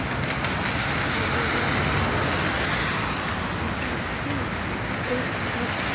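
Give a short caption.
Steady wash of rain and traffic on a wet street, heard from under an umbrella.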